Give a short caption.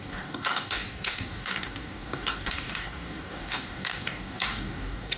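Hand assembly of an electric scooter's saddle.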